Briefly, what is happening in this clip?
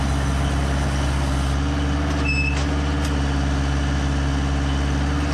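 Ditch Witch JT922 directional drill's diesel engine running loud and steady.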